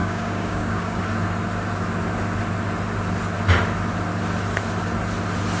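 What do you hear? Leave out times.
Steady low mechanical hum.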